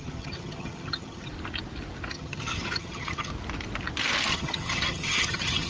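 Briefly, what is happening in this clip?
Close-up chewing of a mouthful of Cajun chicken pasta, with small wet mouth clicks.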